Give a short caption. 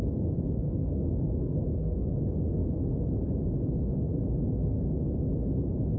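Steady cabin noise inside an Airbus A321neo in flight, heard at a window seat over the wing: an even, low rumble of engine and airflow that does not change.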